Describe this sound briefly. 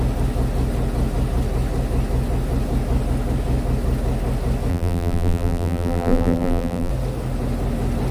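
Fishing boat's engine running steadily, a low even hum.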